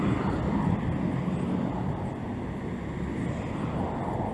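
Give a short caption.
Road traffic heard from a moving bicycle: a steady rumble of car engines and tyres as cars pass on the road.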